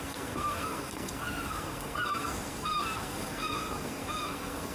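A bird chirping faintly and repeatedly, short falling calls about every half second, with a few faint ticks.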